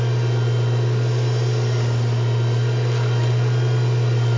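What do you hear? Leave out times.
Work truck's engine running at a steady speed close by, a loud, even low hum that does not change.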